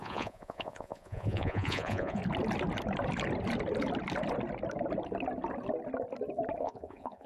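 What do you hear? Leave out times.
A scuba diver breathing underwater through an open-circuit regulator.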